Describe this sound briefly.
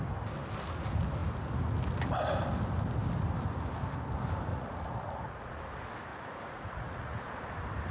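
Strong wind buffeting the microphone, a low, uneven rumble that swells and eases.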